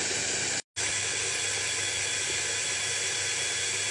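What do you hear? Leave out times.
Immersion hand blender with a chopper bowl attachment running steadily as it blends thick oat and protein-powder waffle batter.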